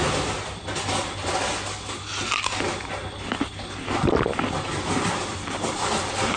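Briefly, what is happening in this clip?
Groceries being unpacked: plastic bags and food packets rustling and crinkling.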